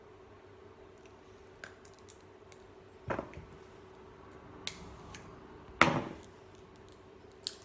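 Small plastic e-liquid bottle being handled and its childproof cap twisted open: a scatter of light clicks and knocks, the two loudest about three and five and a half seconds in, over a faint steady hum.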